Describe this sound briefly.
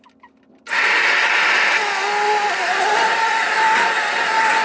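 Kirby Ultimate G Diamond Edition upright vacuum cleaner running while vacuuming, a steady motor hum and whine that swells and dips a little.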